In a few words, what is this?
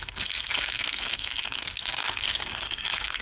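wrapping paper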